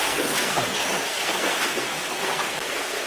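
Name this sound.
fish splashing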